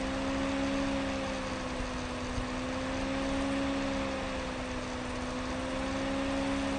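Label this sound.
machine hum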